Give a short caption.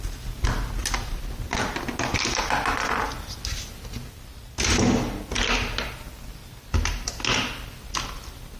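Hollow plastic building blocks and marble-run pieces clattering and clicking as hands rummage through a heap of them and press pieces together.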